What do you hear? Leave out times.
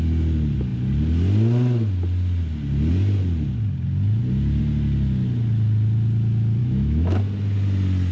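Infiniti G35's 3.5-litre V6 revving in repeated throttle blips between idle as the car is driven up onto ramps under load.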